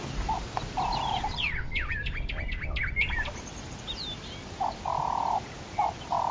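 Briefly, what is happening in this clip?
Wild birds calling.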